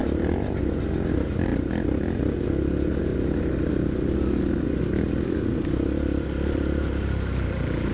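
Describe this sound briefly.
Honda CRF150L dirt bike's single-cylinder engine running at low revs as the bike is ridden slowly over a rocky trail.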